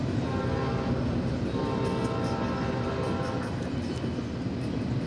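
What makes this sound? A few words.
train horn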